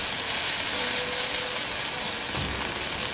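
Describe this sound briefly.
Duck meat and green onions sizzling steadily in a hot pan.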